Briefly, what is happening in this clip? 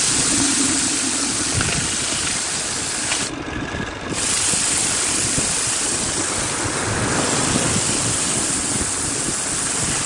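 Wood lathe running with a wooden vase spinning on it while it is sanded.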